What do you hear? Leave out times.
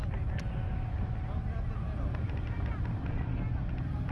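Wind rumbling steadily on the microphone over a tow boat's engine running at speed, with wake water rushing and scattered light ticks.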